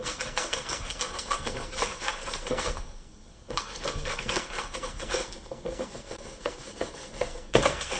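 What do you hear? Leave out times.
Damp melamine foam (magic eraser) scrubbed back and forth over a keyboard's plastic plate and its exposed Alps switch stems: a rapid scratchy rubbing full of small clicks, in runs of quick strokes with short pauses.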